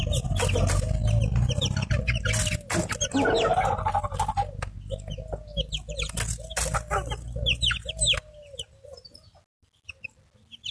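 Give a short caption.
Bantam chickens clucking softly while feeding.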